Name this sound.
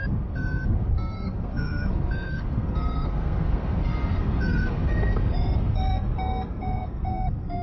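variometer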